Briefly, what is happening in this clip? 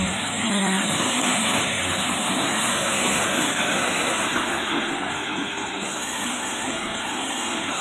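Road traffic on a wet road: a steady hiss of car tyres on wet asphalt.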